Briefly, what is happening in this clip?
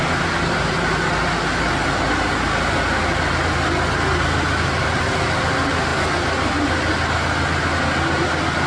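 Kubota M5-111D tractor's four-cylinder diesel engine idling steadily, a constant low hum under an even hiss.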